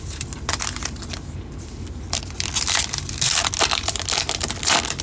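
A foil trading-card pack (2023 Topps Heritage High Number baseball) being torn open and crinkled in the hands. A few crackles come first, then a dense run of crinkling and tearing from about two seconds in, loudest near the end.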